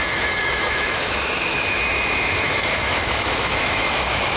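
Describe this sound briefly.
N-gauge model train (a 251 series Super View Odoriko set) running along sectional track: a faint, steady rolling hiss of wheels on rails with a faint high motor whine.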